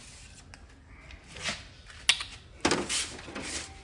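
Hands working inside an opened Xerox WorkCentre copier: a sharp plastic click about two seconds in, then scraping and rattling of parts and a screwdriver being handled.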